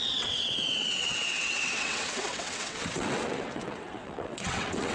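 Aerial fireworks display: a whistle falling steadily in pitch for about two seconds, then two shell bursts about three and four and a half seconds in, the second louder.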